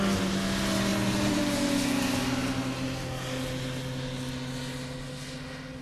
A group of snowmobiles pass on a trail approximately 100 feet away.